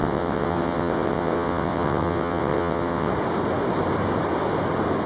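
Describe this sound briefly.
River water pouring over a concrete dam and churning into white water over the rocks below: a steady, full rushing.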